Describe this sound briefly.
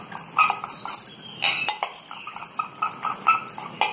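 Spoon stirring a sticky mix of peanut butter and honey in a bowl: irregular soft clinks and scrapes, with a few sharper clinks.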